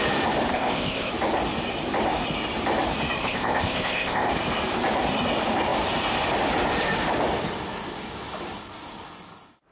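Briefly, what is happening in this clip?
TGV high-speed train passing close by at speed: a loud steady rush of wheels on rail and air, with a rapid rhythmic clatter of the wheels over the rail joints and a high hiss.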